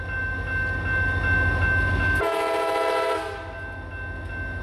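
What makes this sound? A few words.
freight train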